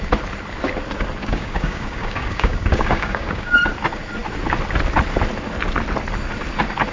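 Mountain bike riding fast down a dry dirt trail: tyres rumbling over the dirt with an irregular clatter of knocks and rattles from the bike as it goes over bumps and roots.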